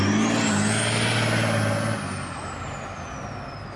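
BMW 435d's twin-turbo straight-six diesel driving away, its turbo whistle climbing to a high pitch and then slowly falling. The engine note fades out about two seconds in.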